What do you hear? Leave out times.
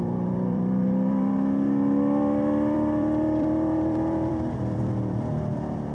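Supercharged 6.2-litre V8 of a Chevrolet Camaro ZL1 1LE on track. It pulls up through the revs in third gear.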